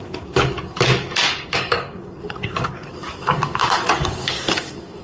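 Hard plastic clicks of a countertop vacuum sealer's lid being unlatched and opened, four sharp clicks in the first two seconds. They are followed by lighter crinkling and clicking as the sealed plastic vacuum bag is pulled out and handled.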